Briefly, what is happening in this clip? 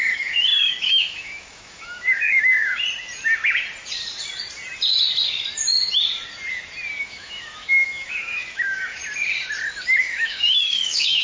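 Several birds chirping and singing continuously: quick, high, overlapping calls that slide up and down in pitch.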